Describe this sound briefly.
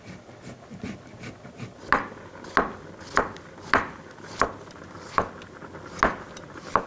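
Chef's knife slicing a zucchini into rounds on a wooden cutting board.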